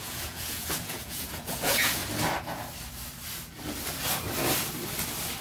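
Unpacking noise: plastic wrap rustling and polystyrene foam packing creaking and scraping as it is handled and lifted out, in a run of irregular rustles that is loudest about two seconds in.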